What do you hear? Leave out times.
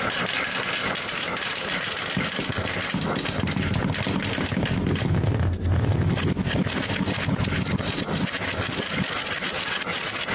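Dozens of glass marbles rolling down a wooden zigzag slope, clicking against each other and the wood and dropping into a toy truck's bed in a dense, continuous clatter.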